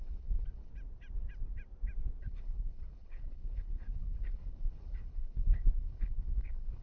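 Birds outdoors calling in a long series of short, sharp calls, about three or four a second, slowing and spacing out in the second half, over a steady low rumble.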